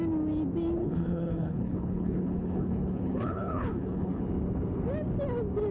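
KTM 890 Adventure R's parallel-twin engine running on the move, with a steady engine note under road and wind noise.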